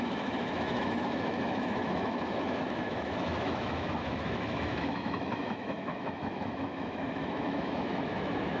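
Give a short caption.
Steam-hauled train passing at speed behind the A1 Pacific steam locomotive 60163 Tornado.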